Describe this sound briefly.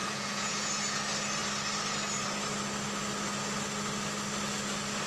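Truck-mounted borewell drilling rig running as it drills, its engine and air compressor a loud steady drone while water and cuttings are flushed up out of the bore.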